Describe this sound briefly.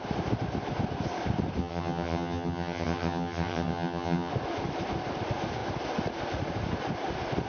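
PKP EN57 electric multiple unit running at speed, heard from on board: a steady, rough rumble of the wheels and running gear on the rails.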